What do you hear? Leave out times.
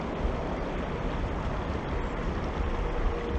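Steady rush of flowing river water, with low wind rumble on the microphone.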